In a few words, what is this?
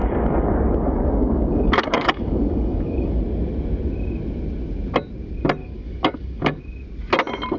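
rifle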